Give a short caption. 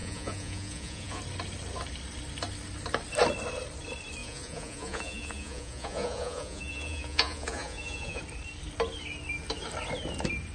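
Potato chunks sizzling as they fry in a pot, with occasional knocks and scrapes of a spatula against the pan. Clusters of short high chirps sound in the background.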